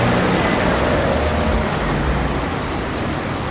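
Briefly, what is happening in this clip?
Small sea waves washing over shoreline rocks, a steady rush of surf.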